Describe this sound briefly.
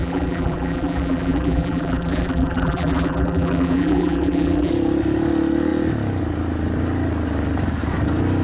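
Dirt bike engine running under way on a trail, its revs rising and falling as the rider works the throttle.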